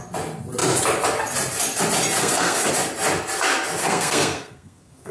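Clattering of metal parts being handled on a Wheel Horse garden tractor's dash and tank tray: a run of irregular knocks and scrapes that stops about four and a half seconds in.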